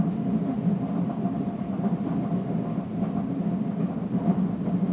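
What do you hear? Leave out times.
Steady running noise of an FGC 112-series electric train heard from inside the carriage: an even rumble of wheels and motors with a faint hum.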